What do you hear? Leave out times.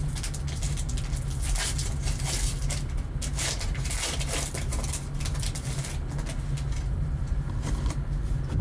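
Foil wrapper of a trading-card pack crinkling and tearing as gloved hands peel it open, in irregular crackles and rustles, over a steady low hum.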